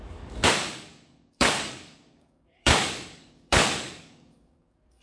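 Five shots from a Glock 17L 9mm pistol, fired at uneven intervals a second or so apart during a practical-shooting stage. Each crack rings out into a reverberant tail from the enclosed indoor range.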